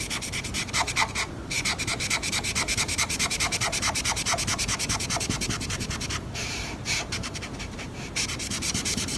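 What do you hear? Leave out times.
Felt-tip marker rubbed quickly back and forth on paper while colouring in a square: a steady scratchy rasp of rapid strokes, broken by a few short pauses.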